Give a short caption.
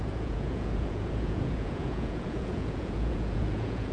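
Boat engines droning steadily over the wash of waves, with wind buffeting the microphone.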